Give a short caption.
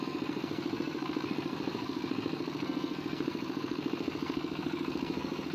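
Wooden boat's engine running steadily under way, loud and unchanging in pitch.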